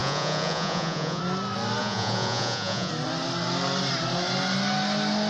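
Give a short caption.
Car engine revving up and down over and over, under a steady high hiss.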